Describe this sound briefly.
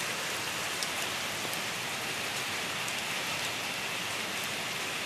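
Heavy rain falling steadily onto a river's surface and a corrugated metal roof overhead, with a few scattered louder drop ticks.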